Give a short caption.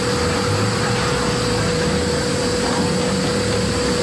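Gas hissing loudly and steadily from a pressurised helium cylinder through the tubing to a breathing mask.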